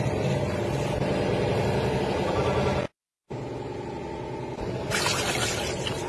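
Water poured from a glass jug into a saucepan of eggs, splashing in about three-quarters of the way through. Before it there is a steady low background sound, broken by a moment of dead silence just past halfway.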